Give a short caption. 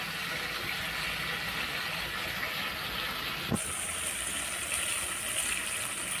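Tomatoes frying and sizzling in an aluminium kadai, with a metal spoon scraping and clinking against the pan as they are stirred.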